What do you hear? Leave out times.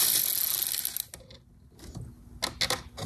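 Cordless electric ratchet running steadily as it spins out a bolt with a 10 mm deep socket.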